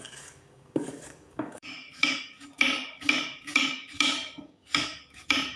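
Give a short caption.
Large knife slicing crisp banana stem heart on a wooden board.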